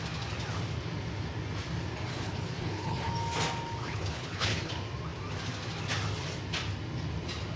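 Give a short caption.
Steady low rumble of bakery machinery.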